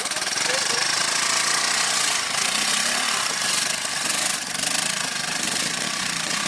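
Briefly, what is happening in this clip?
Trial motorcycle engines running and revving up and down as riders pick their way over rocks and roots, with the engine note rising and falling in places.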